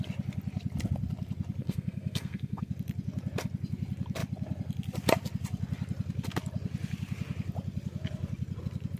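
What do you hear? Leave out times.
Water trickling and splashing as a fish trap is handled and emptied, with a few sharp knocks, over a steady low pulsing hum.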